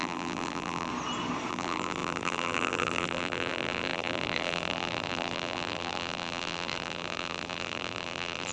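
Large diesel tour coaches running at close range: a steady engine rumble with a hiss of traffic noise, as one coach idles at the departure bay and another pulls away.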